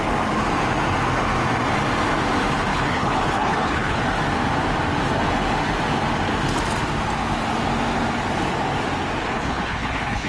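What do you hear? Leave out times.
Steady road noise heard from inside a car travelling at highway speed: a constant rush of tyres on the road with a low engine hum.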